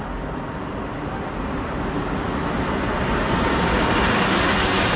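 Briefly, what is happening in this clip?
Jet airliner on landing approach passing low overhead.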